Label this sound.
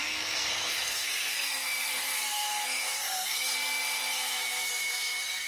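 miter saw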